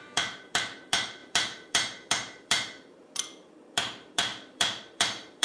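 Hand hammer blows on a red-hot axe billet with a steel drift through its eye, on the anvil, while drifting the eye to shape and enlarge it. The strikes are evenly paced, about two and a half a second, each with a short metallic ring, with a brief pause and one lighter tap a little after two and a half seconds in.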